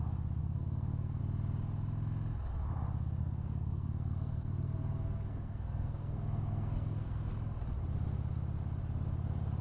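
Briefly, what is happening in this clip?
Indian V-twin cruiser motorcycle engine running on the road, climbing in pitch as it accelerates.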